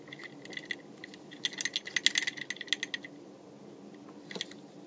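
Light metallic clicks and scrapes of a Dan Wesson Guardian 1911 pistol's slide, frame and slide stop being worked by hand to line up the slide stop with its notch, with a quick run of clicks in the middle.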